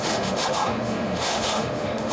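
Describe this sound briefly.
Kitchen handling sounds: scattered knocks and clicks of dishes and utensils as food is prepared, over a steady hum.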